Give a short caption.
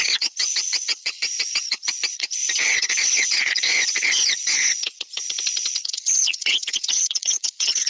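Recorded swiftlet calls played back as a bird-house lure track: a dense, rapid chatter of clicks with repeated short high chirps. It is a 'tarik' lure call mixed with 'inap' roosting calls, played to draw edible-nest swiftlets into a nesting house and keep them there.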